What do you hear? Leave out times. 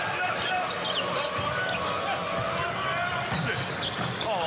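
Basketball game sound on a hardwood court: the ball being dribbled and sneakers squeaking over a steady arena crowd noise.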